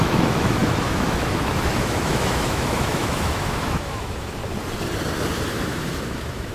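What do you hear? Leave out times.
Ocean surf washing and breaking, with wind on the microphone.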